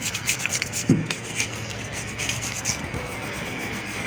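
Rapid close rubbing and rustling, about eight quick scratches a second, stopping about three seconds in, with a brief voice sound about a second in.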